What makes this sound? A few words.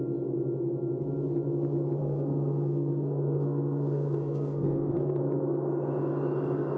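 drone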